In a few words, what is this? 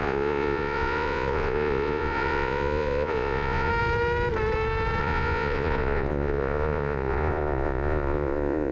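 motorcycle engine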